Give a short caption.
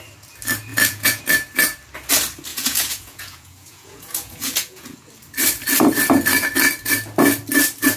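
Knife scraping the scales off a fresh tilapia on a wooden cutting board: quick repeated strokes in bursts, with short pauses between runs.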